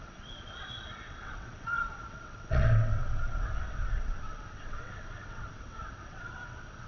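Distant shouts and calls from footballers across the pitch. About three seconds in, a sudden thump close to the microphone is followed by a low rumble lasting a second or two.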